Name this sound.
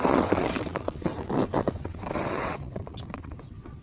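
footsteps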